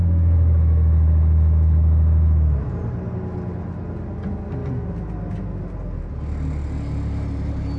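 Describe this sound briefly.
Cabin sound of a 2006 New Flyer D40i city bus with a Cummins ISL diesel and Allison B400R5 automatic transmission.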